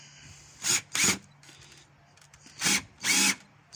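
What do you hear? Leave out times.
Power drill with a 44 mm hole saw against a plastic car grille, run in five short bursts, the last one the longest, its pitch rising and falling with each burst. The hole saw is not turning because it was not tightened in the drill, so it is not cutting.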